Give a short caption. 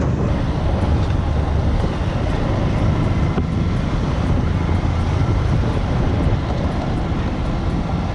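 Onboard sound of a motorbike riding over a rough gravel road: a steady low rumble of engine, tyres on the loose surface and wind.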